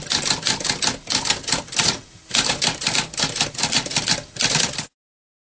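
Typewriter typing: a rapid run of key strikes, several a second, with a short break about halfway, stopping abruptly a little after four and a half seconds in.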